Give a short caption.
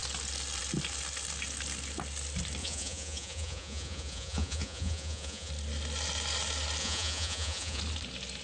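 Chicken thighs frying in a hot skillet on a camp stove.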